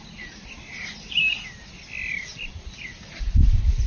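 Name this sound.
bird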